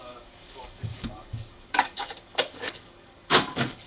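Trading-card box being handled and opened by hand. A few soft knocks come a little after a second in, then sharp scraping and rustling strokes around the middle, with the loudest near the end.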